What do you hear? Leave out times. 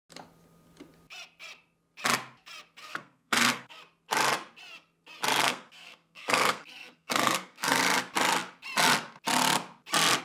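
A cordless drill drilling pilot holes into plywood. It runs in one long steady stretch.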